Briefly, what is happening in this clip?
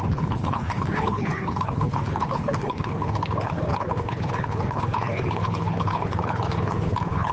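Horse hooves clip-clopping on asphalt as mounted riders pass.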